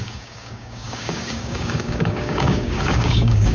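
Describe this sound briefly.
Rummaging through a cluttered cupboard shelf: papers and folders rustling and shifting, with many scattered knocks and clicks as objects are moved about.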